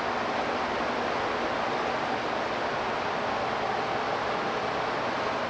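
Observatory dome turning on its drive: a steady, even mechanical noise with a faint low hum.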